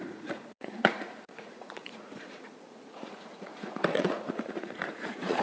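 A cardboard retail box being opened by hand and a fabric-covered carrying case slid out of it: faint rustling and scraping of card, with a sharp click about half a second in. The handling grows busier near the end.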